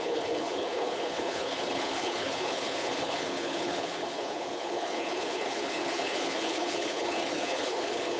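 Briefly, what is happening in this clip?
O-gauge model trains running on three-rail track: a steady rolling noise of metal wheels on the rails and the trains' motors.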